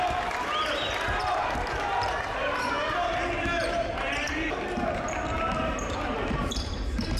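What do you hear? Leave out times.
Live basketball game sound in an echoing gym: a ball bouncing on the hardwood amid players and spectators calling out.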